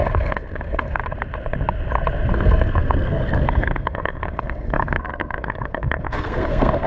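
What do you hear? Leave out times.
Underwater sound of a dolphin pod: whistles sweeping up and down in pitch, several overlapping at a time in a few bouts, over rapid clicking, with a steady hum underneath.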